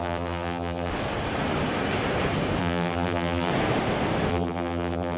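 Surf breaking on a beach: a continuous rushing wash of waves, swelling a little midway, that turns duller suddenly near the end.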